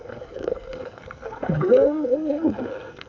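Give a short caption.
Water splashing and sloshing.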